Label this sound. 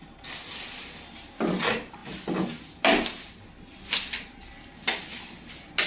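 knocks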